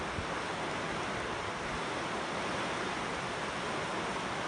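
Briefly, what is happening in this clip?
Heavy rain pouring steadily onto standing water on a paved yard and onto leafy bushes.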